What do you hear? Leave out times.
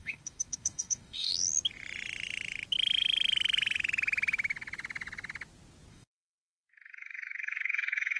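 Domestic canary singing: a few short separate chirps and warbled notes, a brief break.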